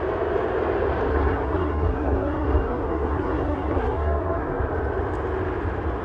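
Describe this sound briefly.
An Airbus A380-841's four Rolls-Royce Trent 970 turbofans running at high thrust on the takeoff roll: a steady jet rumble with a humming tone.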